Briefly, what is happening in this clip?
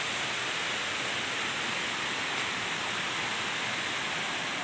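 Steady forest background: an even rushing hiss with a constant high-pitched drone above it.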